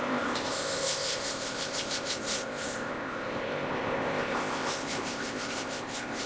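Ship's engine-room generator engine, which supplies the ship's electric power, running with a steady droning hum. Over it a rapid pulsing hiss comes in twice, for a few seconds each time.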